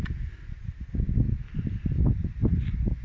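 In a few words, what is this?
wind noise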